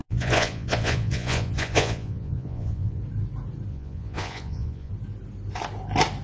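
A dachshund nosing a plastic cup on a tile floor: a quick run of light clicks and knocks, then a few single taps, over a low steady hum.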